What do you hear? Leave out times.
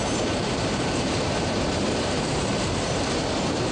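A freight train's covered hopper cars rolling past, loud and steady, with steel wheels running over the rails. A thin, steady high-pitched tone sits over the rolling noise.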